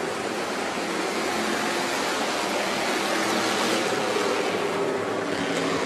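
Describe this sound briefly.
Bandolero race cars running around the track, heard from a distance: a steady wash of noise with a faint engine drone underneath.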